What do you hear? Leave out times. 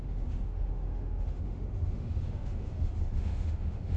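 Bus engine running under way.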